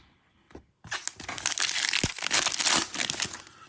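Prizm basketball card pack being torn open, its plastic wrapper crinkling in a dense crackle from about a second in, fading out near the end. A few sharp handling clicks come at the start.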